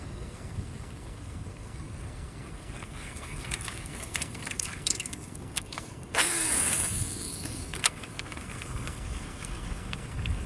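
A few scattered sharp clicks, then a sudden loud splash in shallow water about six seconds in that fades away over about a second, with one more sharp click shortly after.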